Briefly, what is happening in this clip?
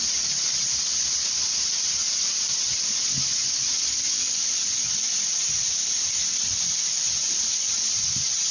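Waterfall cascading down a rock face: a steady rushing hiss of falling water.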